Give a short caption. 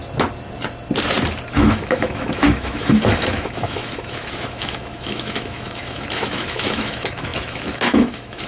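Irregular knocks, taps and rubbing of objects being handled.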